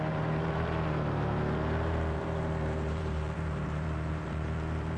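Paramotor engine and propeller running steadily in flight, heard from the pilot's harness; its pitch dips briefly about a second in and then recovers.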